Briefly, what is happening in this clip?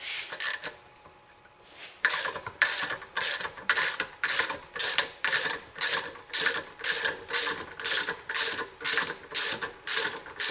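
Scattered light metal clicks and taps as valve keepers are lifted off a Cummins cylinder head with a magnet pickup tool.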